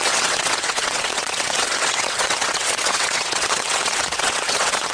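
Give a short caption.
Rain falling in a steady, dense patter of individual drop hits during a mountain thunderstorm.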